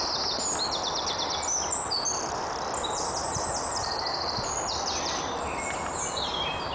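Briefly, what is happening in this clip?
Woodland birdsong: several songbirds singing at once, with quick, high, rapidly repeated trills and chirps throughout, over a steady background hiss.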